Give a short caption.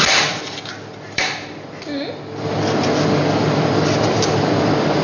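Kitchen knife cutting through a green apple and knocking on a tray.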